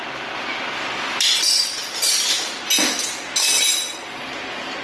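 Metal hand tools clinking against a car's front brake caliper during reassembly: a handful of sharp, irregular clinks with a short ring, starting about one and a half seconds in and stopping a little before the end, over a steady background hiss.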